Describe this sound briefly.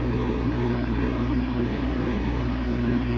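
Steady, unchanging machine hum with a constant low tone.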